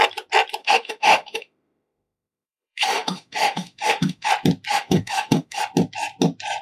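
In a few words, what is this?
slime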